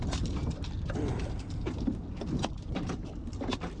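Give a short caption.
Boat under way: a steady low engine rumble with irregular knocks and clatter.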